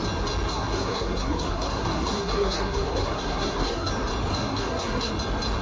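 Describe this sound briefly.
A Union Pacific coal train's string of hopper cars rolling past at a grade crossing: a loud, steady rumble of steel wheels on the rails that does not let up.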